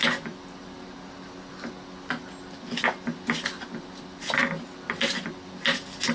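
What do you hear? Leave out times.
Kitchen knife knocking on a wooden cutting board while slicing tomatoes and red chilies: sharp, irregular taps in clusters with short pauses. A faint steady low hum runs underneath.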